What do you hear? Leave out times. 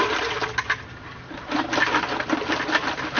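Ice cubes poured from a plastic cooler clattering into plastic buckets of water, a busy rattle that comes in three pours with short pauses between.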